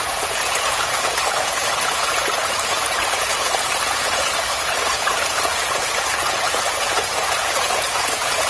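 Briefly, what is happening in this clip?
Water of a tiny spring trickling and splashing down a narrow rock channel, a steady, unbroken rush of small running water.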